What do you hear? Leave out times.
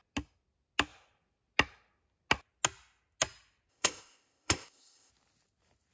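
Hand tools working wood.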